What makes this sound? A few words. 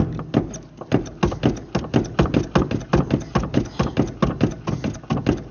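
clutch pedal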